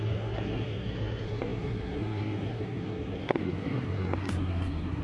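An engine running steadily with a low, even hum, with a few light clicks about three and a half and four and a half seconds in.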